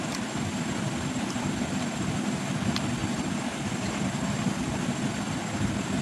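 Steady low mechanical drone under an even hiss, with a couple of faint clicks.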